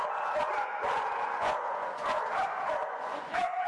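Dogs barking over and over, about two barks a second, with a held higher-pitched whine near the end.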